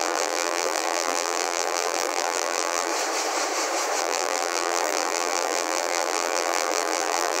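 Broad, fast-flowing river rushing over rocks and shallow rapids, a steady, even wash of water noise.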